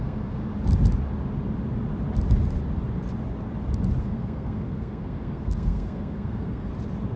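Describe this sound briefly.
Car driving on a road: a steady low rumble of engine and road noise.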